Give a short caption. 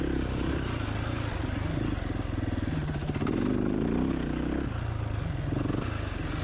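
Off-road motorcycle engine under way on a dirt trail.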